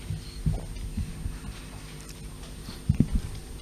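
A few soft, irregular low thumps over a steady low hum, with no speech.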